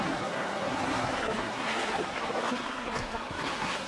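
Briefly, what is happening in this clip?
Sea waves washing onto the shore: a steady rush with many small crackling splashes.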